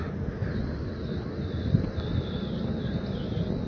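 Steady outdoor street ambience: an even noise with a low rumble and no distinct events.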